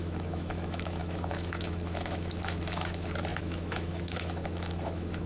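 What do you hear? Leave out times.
Whisk beating strawberry puree and lemon juice into soft cream cheese in a glass bowl.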